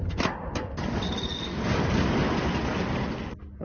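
Latch on a metal roll-up storage unit door clicking a few times. The door then rolls up with a long, loud rattling rush, a brief high squeal as it starts moving, and it stops shortly before the end.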